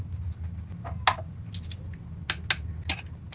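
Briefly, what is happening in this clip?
Metal clinks and irregular clicks of a socket and ratchet on a steel bolt as the crankwalk bolt is run in, over a low rumble of handling.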